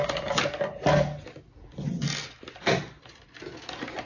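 Hard plastic knocking and rubbing as a large red button switch and its cable are handled and set down on a table. The sharpest knock comes about a second in, with a smaller one near three seconds.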